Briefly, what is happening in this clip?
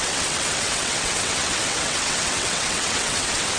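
KMG200 corn cob flour mill running and grinding corn cobs into powder.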